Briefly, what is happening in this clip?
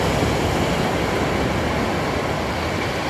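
Small ocean waves breaking and washing up a sandy beach.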